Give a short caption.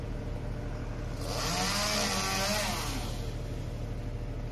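Boom-lift truck engine held at raised revs.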